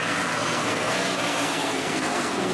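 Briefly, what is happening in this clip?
A pack of eight-cylinder dirt-track stock cars racing at full throttle. Their engine notes overlap and rise and fall in pitch as they rev through the turns and pass by.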